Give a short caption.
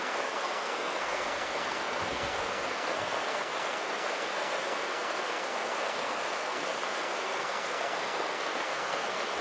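Chalk Creek, a shallow alpine creek, rushing and babbling steadily over a rocky streambed.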